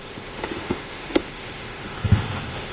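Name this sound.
pops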